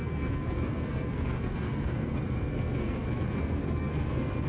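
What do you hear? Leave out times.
2018 Honda Africa Twin Adventure Sport's parallel-twin engine running at a steady cruise, with wind and road noise and a faint steady whine that drifts slowly in pitch.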